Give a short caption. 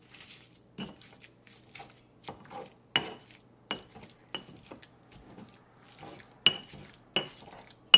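Stone pestle mashing food in a heavy stone mortar, knocking against the bowl in irregular sharp clicks, now and then two close together, over a faint steady hum.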